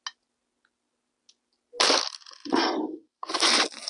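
Loud sudden cracks: one about two seconds in, a weaker one soon after, and a longer one near the end. They come from a Daisy 840 multi-pump air rifle being fired at a glass bottle, which is being hit and broken.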